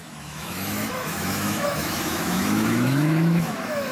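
Off-road 4x4's engine running under load, then revving with a climbing pitch from about two and a half seconds in, dropping off shortly before the end.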